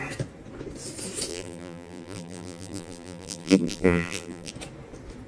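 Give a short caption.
Close-up eating sounds: chewing and mouth noises in a few short bursts, with light scraping and small clicks as a knife cuts through a steamed bun on a plate.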